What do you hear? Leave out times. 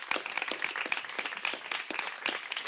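Audience applauding.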